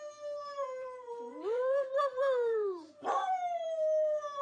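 Dog howling. One long howl slides down in pitch, swells and falls again, then a second howl starts sharply about three seconds in and slides downward.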